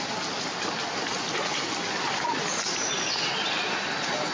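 Outdoor forest background: a steady hiss with scattered faint clicks and rustles in dry leaf litter. There is a faint high whistle about three seconds in and a few sharper clicks near the end.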